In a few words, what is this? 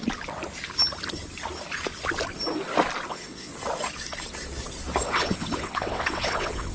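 water splashing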